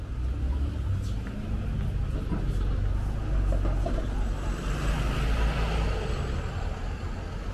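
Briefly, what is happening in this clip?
Street traffic.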